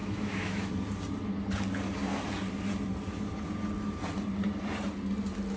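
A steady low mechanical hum, with faint wet squishing and rubbing as a rubber grooming glove scrubs shampoo lather into a dog's wet coat.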